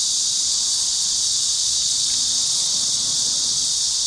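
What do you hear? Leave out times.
Steady, high-pitched chorus of singing insects, a dense shrill drone with no break.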